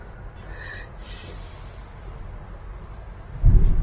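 A sniff through a stuffy nose about a second in, then a short, low thump near the end.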